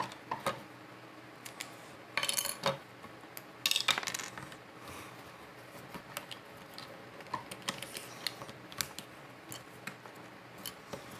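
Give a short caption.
Plastic Lego bricks clicking and rattling as they are handled and pressed together.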